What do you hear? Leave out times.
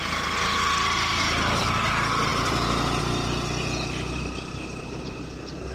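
A motor vehicle passing by.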